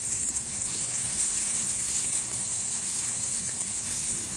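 Egg-and-vegetable mixture sizzling steadily in coconut oil in a frying pan over a low flame.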